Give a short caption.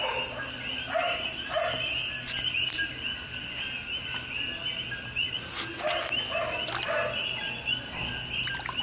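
Night chorus of insects: a steady high trill under a layer of fast chirping, joined now and then by bursts of lower calls.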